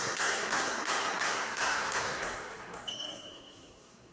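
Spectators clapping in unison, about three claps a second, dying away after about two seconds. A thin high tone sounds briefly near the end.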